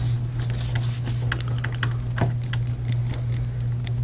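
Soft, irregular clicks and taps, several a second, with one somewhat louder tap a little past halfway, over a steady low hum.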